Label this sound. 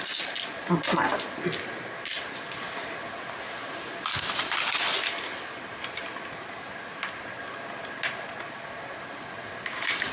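beads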